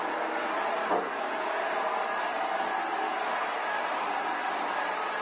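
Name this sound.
vacuum cleaner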